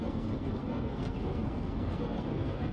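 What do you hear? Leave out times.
A tornado's wind, a steady loud low rumble.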